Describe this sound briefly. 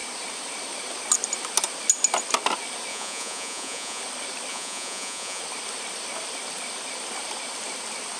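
Glass bottles and a metal tumbler clinking and knocking as drinks are handled on a camp table, a scatter of sharp clinks in the first two-thirds. Under it, a steady chorus of night insects with a pulsing high trill.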